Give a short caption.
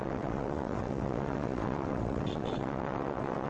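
Heavy wind buffeting on the microphone of a moving motorbike, over the steady hum of its engine and the surrounding road traffic.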